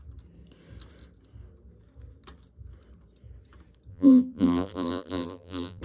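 Light clicks of plastic LEGO bricks being handled. About four seconds in, a loud rasping rattle of rapid pulses, about four a second, runs for some two seconds while the toy crane arm is worked.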